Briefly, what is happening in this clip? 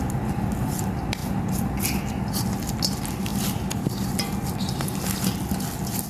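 Hands kneading and squeezing sticky foam-bead slime in a metal bowl: continuous wet squishing with many small crackles and pops, over a steady low hum.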